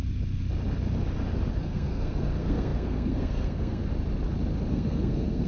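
KTM 1290 Super Duke's V-twin engine running at a steady pace while the motorcycle cruises, mixed with wind rushing over the camera's microphone.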